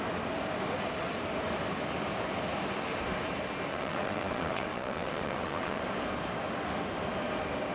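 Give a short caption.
Jet airliner engines running: a steady, loud rush with thin high whining tones over it.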